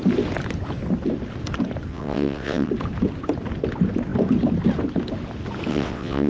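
Small waves lapping and slapping irregularly against a kayak hull, with a light rumble of wind on the microphone.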